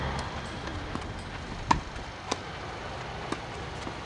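Tennis ball impacts during a rally: sharp pops of ball on racket strings and court. The loudest comes about two seconds in and another half a second later, with fainter ones before and after.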